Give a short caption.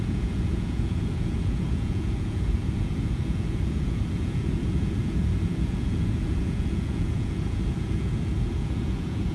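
Cabin noise of a Boeing 757-200 on final approach, heard from a window seat beside the wing-mounted jet engine: a steady low rumble of airflow and engine, with a faint steady whine over it.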